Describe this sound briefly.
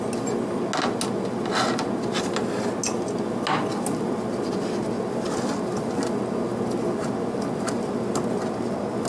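Scattered light clicks and knocks of small metal parts being handled: a die-cast locomotive frame and brass-rimmed wheelsets picked up, fitted and set down.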